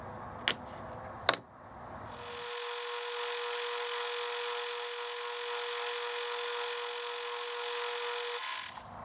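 A few sharp metallic clicks and knocks, the loudest about a second in, then a 12-inch Atlas metal lathe runs with a steady whine for about six seconds while a tool cuts the face of an aluminium arbor, stopping a little before the end.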